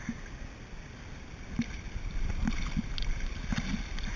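River water lapping and gurgling around an inflatable float drifting downstream, over a low steady rumble, with a few short splashes in the second half.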